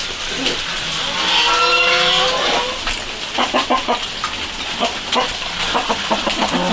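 Farm animals calling: one long drawn-out call about one and a half seconds in, a run of short clucking calls around the middle, and another drawn-out, lower call near the end.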